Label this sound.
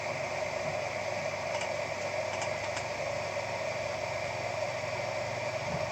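computer mouse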